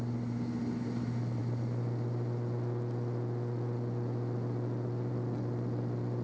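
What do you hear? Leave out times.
ATR 42-500's Pratt & Whitney PW127 turboprop and six-blade propeller, heard from inside the cabin.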